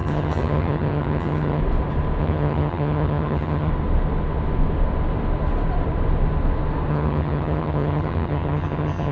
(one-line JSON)
{"title": "Ruzafa, Valencia, Valencia, España - Tren Diesel", "date": "2015-04-20 08:22:00", "description": "Tren Diesel en estación de Valencia. Luhd binaural", "latitude": "39.47", "longitude": "-0.38", "altitude": "18", "timezone": "Europe/Madrid"}